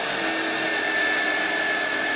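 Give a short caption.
Electric drill mounted in a homemade drill press, running with a steady whine as it bores holes in plywood. Its pitch shifts a little as the bit takes load.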